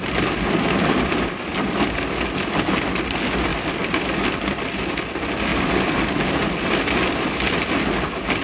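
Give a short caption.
Rain falling on a car's windows and body, heard from inside the cabin as a steady, even hiss.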